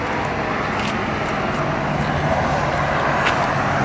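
A motor vehicle engine running steadily, a low even hum.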